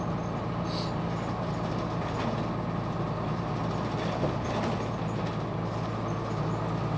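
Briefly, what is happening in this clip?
Cabin noise of a 2002 Blue Bird CS transit bus: its Cummins ISC diesel engine running steadily under a wash of road and interior noise, with scattered rattles and clicks and two brief high squeaks.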